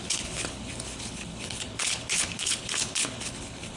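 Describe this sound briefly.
A tarot deck shuffled by hand: runs of quick papery card flicks, four runs with short pauses between them.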